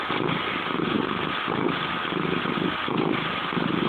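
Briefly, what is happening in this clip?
Domestic cat purring close to the microphone.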